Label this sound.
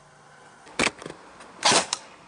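airsoft rifle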